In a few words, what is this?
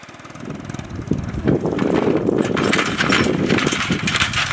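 tractor engine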